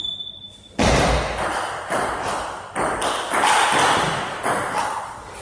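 Knocks and thuds echoing around a large hall. A brief ringing ping comes near the start, a heavy low thud about half a second in, then several irregular lighter knocks.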